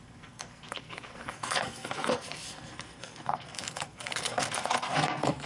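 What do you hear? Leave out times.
Foil-wrapped trading card packs rustling and crinkling as they are pulled out of a cardboard hobby box and handled in a stack.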